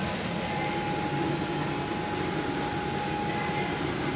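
Steady whirring, fan-like hum and hiss with a faint, unchanging whine.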